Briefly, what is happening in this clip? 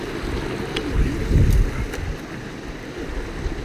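Creek water rushing steadily at the foot of a waterfall running high after heavy rains.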